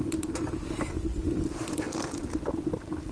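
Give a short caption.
Wood fire crackling in a cement rocket stove, with irregular sharp snaps scattered throughout.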